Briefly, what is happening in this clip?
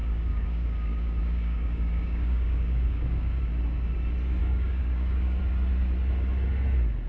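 Motorcycle engine running on the move, under heavy wind rumble on the microphone.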